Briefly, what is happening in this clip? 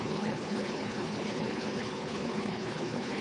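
Steady mechanical hum with a constant low drone, like a fan or air-conditioning unit running, unchanged throughout.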